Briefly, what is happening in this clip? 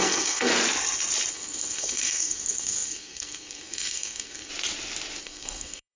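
Mushrooms sizzling as they fry in butter in a pan.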